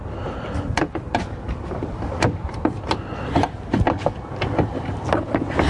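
Plastic push-pin trim clips being pried out of a truck's plastic radiator cover with a flathead screwdriver and a clip-popping tool: irregular sharp clicks and scrapes of metal tool on plastic.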